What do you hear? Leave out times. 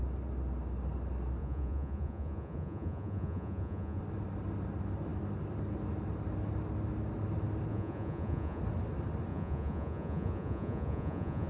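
Steady driving noise of a car cruising on a highway: tyres on asphalt and rushing air, with a low engine and drivetrain hum.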